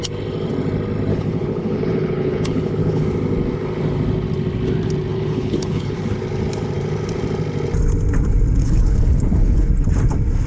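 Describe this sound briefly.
Boat's outboard motor running steadily at trolling speed.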